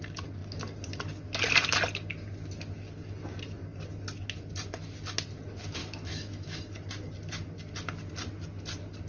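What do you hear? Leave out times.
Seasoning shaken from a shaker, the grains landing on a metal roasting tin in quick irregular clicks.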